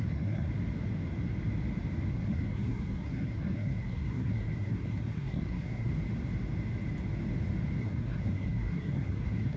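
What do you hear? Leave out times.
Steady cabin noise inside a Boeing 737-800 descending on approach with flaps extended: a low rumble of engines and airflow with a faint steady high whine.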